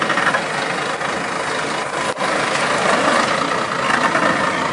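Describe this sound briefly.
Off-road 4x4 vehicle engine running under load as it drives over rough ground, rising and easing in level, with several sharp knocks and clatters along the way.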